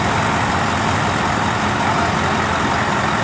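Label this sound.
truck engine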